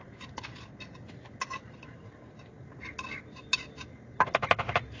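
Metal spoon clinking and scraping against the inside of a metal pot while soaked sago pearls are scooped out, with a quick run of louder taps near the end.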